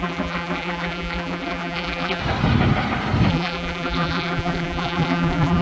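Distant steam locomotive working a train, a steady rumble and hiss, with louder low rumbling from about two seconds in.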